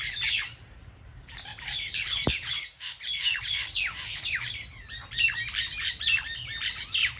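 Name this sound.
myna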